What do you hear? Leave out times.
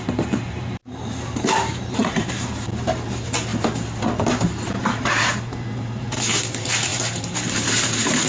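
Plastic packaging bags crinkling and rustling as blender parts are unwrapped from a cardboard box, with a handful of sharp knocks as hard plastic pieces are handled and set down on the counter.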